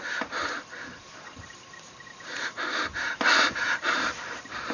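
A person breathing hard in a series of short, breathy puffs, with a pause of a second or so in the middle.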